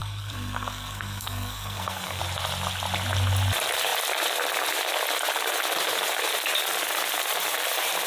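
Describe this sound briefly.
Cornstarch-coated mashed-potato patties frying in hot oil in a pan: a dense sizzle full of sharp crackles and pops.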